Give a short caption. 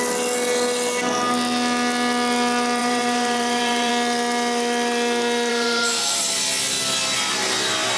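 Jointer running as a board of apple wood is fed over its cutterhead.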